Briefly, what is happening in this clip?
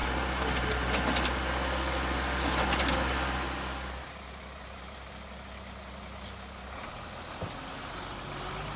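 Bobcat skid steer's engine running steadily at working speed while it loads the dump truck.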